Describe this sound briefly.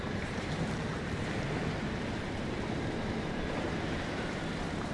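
Steady city street noise of traffic on snow-covered roads: an even rushing sound with no breaks.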